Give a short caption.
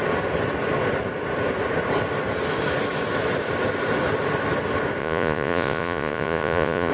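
Interior of an R143 New York City subway car running steadily along the track.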